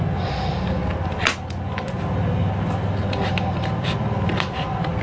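Sharp clicks and taps of a small snap-off utility knife working on a PET plastic water bottle, the loudest about one and a half seconds in and a few more near the end, over a steady low hum.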